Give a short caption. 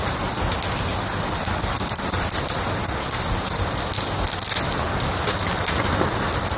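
Wood fire crackling inside a wood-burning stove, with a steady hiss and frequent irregular sharp pops.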